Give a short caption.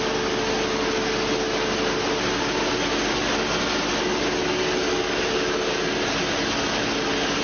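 PP/PET strapping extrusion line running: a steady machinery drone with a constant hum.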